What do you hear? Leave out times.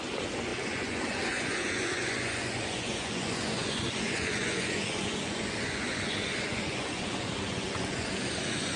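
Oxelo MF500 inline skate wheels rolling over concrete sidewalk paving, a continuous steady rumble.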